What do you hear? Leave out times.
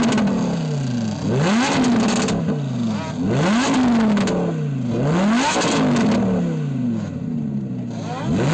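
Lamborghini Huracán's V10 engine being free-revved while the car stands still.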